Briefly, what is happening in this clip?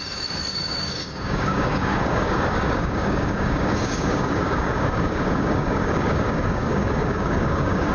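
Freight train cars rolling past at close range: a steady, loud noise of steel wheels running on the rails.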